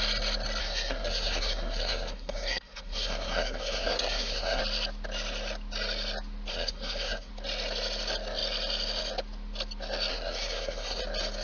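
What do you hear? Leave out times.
Delta scroll saw cutting fretwork in African padauk: a raspy blade-cutting noise over the saw's steady hum, breaking off and resuming many times.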